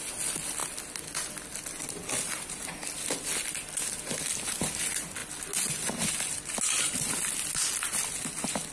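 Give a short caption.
Bubble wrap and plastic packing tape crinkling and tearing as a parcel is unwrapped by hand, in irregular crackles and rustles.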